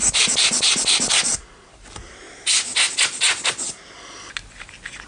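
Quick rubbing strokes of a cloth on a camera lens as it is wiped and polished, in two bursts of about five strokes a second. Lighter scratches and small clicks follow near the end.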